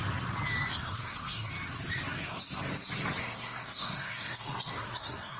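Baby macaque giving a string of about seven short, high-pitched squeaks, starting about two seconds in.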